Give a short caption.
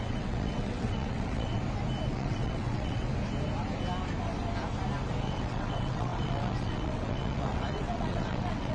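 Fire truck engine running steadily at the fire scene, with a steady run of short, high, evenly spaced beeps throughout.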